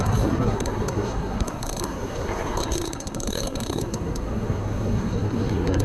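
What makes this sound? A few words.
surf and fishing reel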